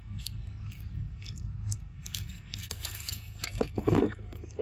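Macaques chewing and biting food close to the microphone: scattered small clicks, then a cluster of loud crunching bites about four seconds in.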